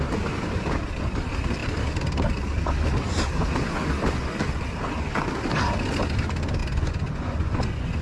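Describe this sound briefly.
Mountain bike rattling and clattering as it rides over rough rock, with a continuous rumble and many sharp knocks as the wheels hit rock edges.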